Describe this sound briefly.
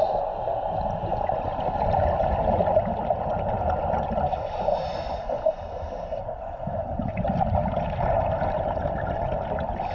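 Scuba diver breathing through a regulator underwater.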